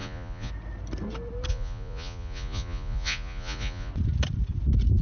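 Hand hoes chopping and scraping into stony soil: scattered sharp clicks and scrapes at an uneven pace. A low rumble builds up near the end.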